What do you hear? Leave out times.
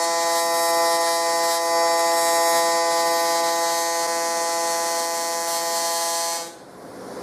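AC TIG arc from an HTP 221 dual-voltage TIG welder buzzing steadily on 3003 aluminum plate.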